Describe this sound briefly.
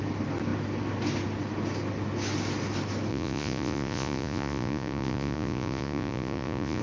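A steady low machine hum, like a fan or motor running.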